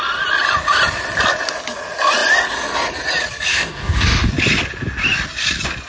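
RC off-road buggy driving on a dirt track: the motor's whine rises and falls with the throttle, with tyres scrabbling and clicking over the dirt, and a louder burst of low rumbling about four seconds in.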